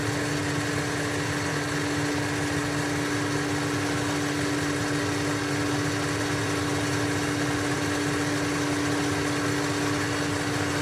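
Boxford metal lathe running at a steady speed: a constant hum with one steady tone, unchanging throughout.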